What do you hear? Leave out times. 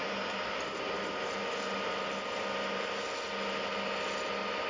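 Metal lathe running at steady speed, its chuck spinning a socket that is being turned down.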